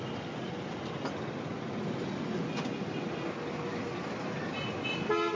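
Street traffic noise, with a vehicle horn honking once for about a second near the end.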